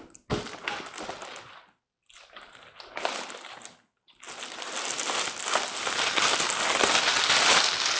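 Packing material and cardboard crinkling and rustling as a shipping box is unpacked. It comes in three stretches broken by two brief silences, and the last stretch is the longest and loudest.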